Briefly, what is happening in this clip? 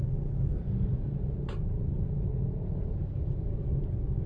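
Steady low rumble of a car's engine and road noise heard from inside the cabin while driving, with scattered sharp clicks.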